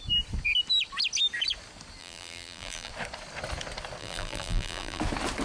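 Small birds chirping several short times in the first two seconds, over wind rumbling on the microphone that grows stronger in the last second or so.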